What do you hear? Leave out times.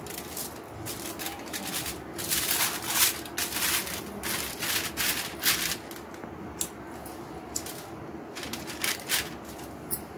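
Aluminium foil being pulled off its roll and pressed flat by hand over a cardboard disc, crinkling and rustling with many irregular sharp crackles.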